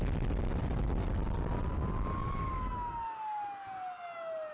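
A loud, noisy rumble that cuts off suddenly a little past halfway, under an emergency-vehicle siren wailing slowly up and down. The siren carries on alone after the cut.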